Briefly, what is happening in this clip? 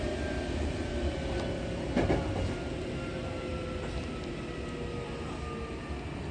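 Hankyu commuter train heard from inside the carriage, slowing down: the motor whine falls steadily in pitch over a low rumble of the wheels on the track.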